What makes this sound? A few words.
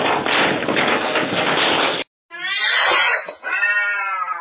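cat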